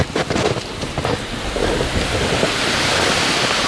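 Boots crunching on hard snow with a few distinct steps, then a steady hiss of snow and wind that builds over the last couple of seconds.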